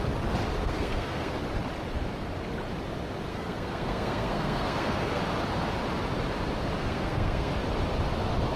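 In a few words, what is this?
ocean waves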